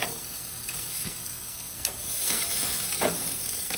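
Steaks sizzling on a hot barbecue grill, a steady hiss, with a few clinks of metal tongs against the meat and grate. The loudest clink comes a little past three seconds in.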